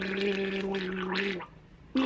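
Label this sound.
gargling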